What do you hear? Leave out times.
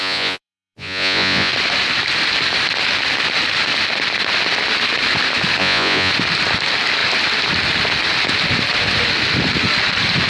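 Rain falling steadily on wet pavement and puddles, an even patter of many small drops.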